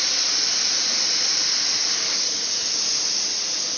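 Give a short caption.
Compressed-air paint spray gun spraying polyester primer.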